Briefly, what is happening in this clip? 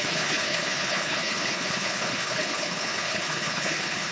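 Steady rush of air over a glider in flight, heard inside the cockpit.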